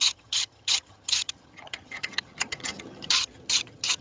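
Socket ratchet on a short extension clicking in quick back-and-forth strokes, roughly two or three a second with a short pause about one and a half seconds in, as a 10 mm bolt that is loose but not yet finger-loose is wound out.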